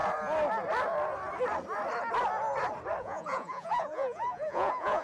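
A team of harnessed sled dogs barking and yelping all at once, many voices overlapping without a break.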